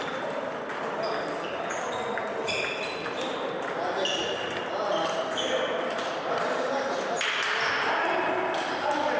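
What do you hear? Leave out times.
Many table tennis balls clicking off bats and tables at once, several rallies overlapping in a large, echoing sports hall.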